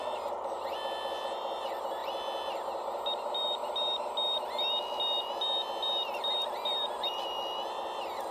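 Scale RC hydraulic wheel loader working: a steady diesel engine sound from its sound module, with the hydraulic pump whining up, holding and dropping in pitch several times as the loaded bucket lifts. About three seconds in, a reversing beeper sounds about ten times, roughly two and a half beeps a second.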